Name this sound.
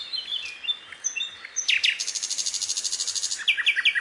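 songbird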